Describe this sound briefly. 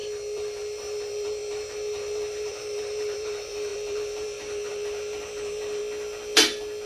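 The electric hydraulic power unit of a MaxJax M6K two-post lift runs with a steady humming whine while raising a pickup truck.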